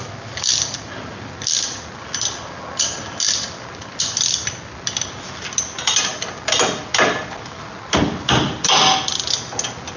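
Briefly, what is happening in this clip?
Hand socket ratchet clicking in short strokes as bolts are backed out at a truck's front brake and hub assembly.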